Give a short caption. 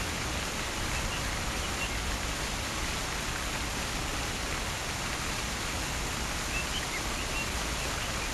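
Fountain water falling and splashing into its basin in a steady, even rush like white noise.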